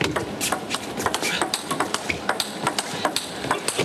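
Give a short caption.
Table tennis ball being struck back and forth in a rally.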